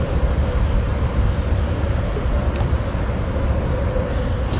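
Steady low rumble with a faint wavering hum, and a few light clicks.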